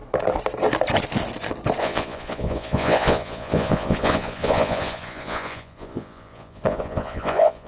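Crinkling, rustling and crackling of a sealed trading-card box's plastic wrap and cardboard being torn open and handled by gloved hands. It is dense for about six seconds, goes quiet briefly, then a few sharper handling sounds come near the end.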